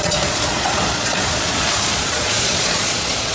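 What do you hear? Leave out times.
Chicken pieces frying in a stainless-steel pan: a steady sizzle, with a metal spatula stirring and clicking against the pan many times.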